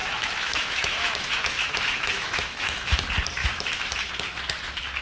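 A congregation applauding, many hands clapping together, dying away toward the end.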